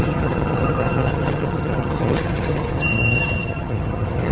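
Cabin noise of an Irisbus Civis trolleybus under way: a steady rumble with a thin, steady electric whine over it. A short click, then a brief high tone, about halfway through.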